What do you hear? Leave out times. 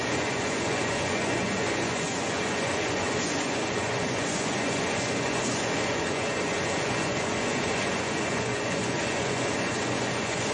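Citrus juice extraction machinery running.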